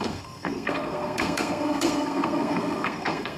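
Canon PIXUS iX6830 inkjet printer starting up after being switched back on. Its motors whir for a couple of seconds from about a second in, with several sharp clicks and clunks from the print mechanism as it initialises.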